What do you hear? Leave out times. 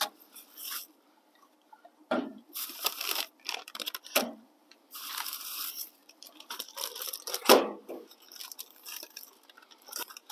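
Plastic food bags crinkling and rustling in short, irregular bursts as they are picked up and handled, with a few knocks among them.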